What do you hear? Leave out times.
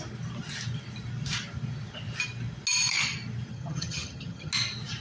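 Metal spoon clinking against a glass bowl while stirring eggplant sticks in beaten egg: scattered taps.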